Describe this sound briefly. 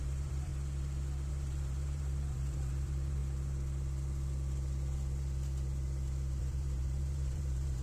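Bus engine and road noise heard from inside the cabin: a steady, loud, low drone as the bus cruises along.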